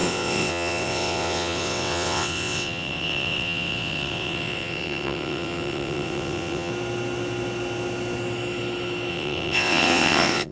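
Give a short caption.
Table saw running and ripping thin strips of solid cherry.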